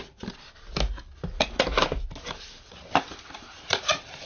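An empty cardboard box being lifted and handled, giving a run of sharp knocks and taps of cardboard on cardboard, with the loudest knocks about a second in and near the end.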